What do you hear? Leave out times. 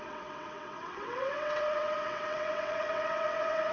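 SP-668 antenna filter's stepper motor turning the variable capacitors through the gear train. After a few clicks, a steady whine starts, climbs in pitch and holds.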